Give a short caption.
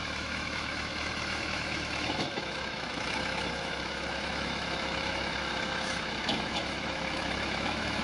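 Massey Ferguson 385 tractor's four-cylinder diesel engine running steadily as the tractor pulls a loaded trolley, getting gradually louder as it comes closer.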